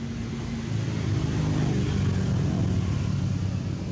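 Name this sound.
engine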